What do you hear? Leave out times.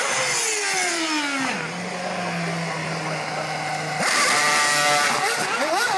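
Formula 1 car engine.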